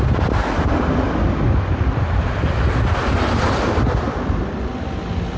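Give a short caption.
Road traffic: several cars driving past one after another, each swelling and fading.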